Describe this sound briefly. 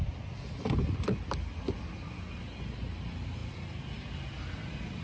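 Car door latch and handle clicks.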